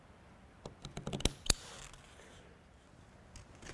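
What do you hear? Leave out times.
Scissors snipping small slits into marine canvas fabric along a curved seam: a few quiet snips.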